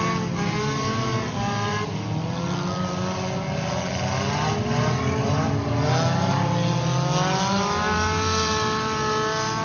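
Several race car engines running together on a figure-8 track, their notes repeatedly climbing as the cars accelerate and dropping as they lift off.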